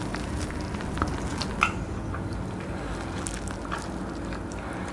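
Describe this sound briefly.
Melted raclette cheese sizzling and crackling fresh from the grill as it is scraped off the half wheel onto noodles.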